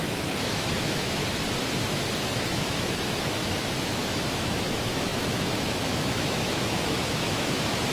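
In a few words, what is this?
noise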